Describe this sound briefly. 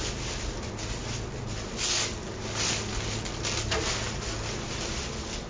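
Soft rustling of cloth and handling noise over a steady low hum.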